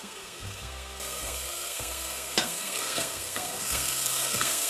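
A soffritto of chopped celery, carrot, onion and garlic sizzling in oil in a stainless steel pot while a wooden spatula stirs it. The sizzling grows louder about a second in, and there are two sharp knocks.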